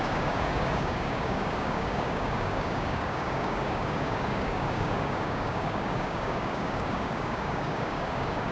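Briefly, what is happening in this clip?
Steady rushing of flowing creek water, an even wash of noise that holds at one level throughout.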